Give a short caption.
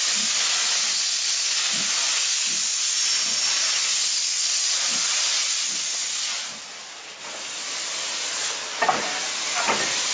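Loud, steady steam hiss from standing industrial steam locomotives Bagnall No.401 and RSH NCB No.49, with occasional short knocks.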